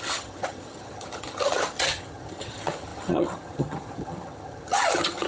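Mostly quiet room with a few faint, short clicks and small handling noises, the sharpest click about one and a half seconds in.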